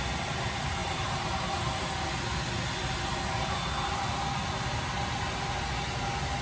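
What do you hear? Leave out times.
Handheld Remington hair dryer running steadily on a constant setting, blowing air through wet hair.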